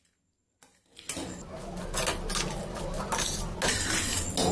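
A steel spatula scrapes and clinks against a stainless steel kadai while stirring wet poha and jaggery syrup. It starts about a second in, after near silence, with a few sharper knocks of metal on metal.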